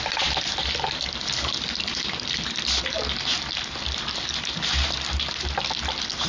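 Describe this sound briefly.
A litter of four-week-old Gordon Setter puppies eating soft mash from a plate: many small tongues lapping and mouths smacking, a steady wet clicking and slurping.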